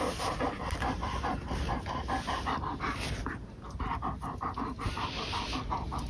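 Large shepherd dog panting quickly and evenly, about five breaths a second, with a short pause about halfway through.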